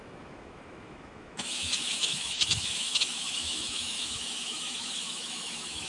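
Steady high-pitched hiss of an open video-call microphone line that cuts in suddenly about one and a half seconds in, after a quiet start, with a few faint clicks soon after.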